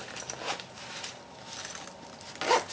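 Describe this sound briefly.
Zipper on a small camera carrying bag being pulled, amid light rustling and handling as a compact camera is fitted inside.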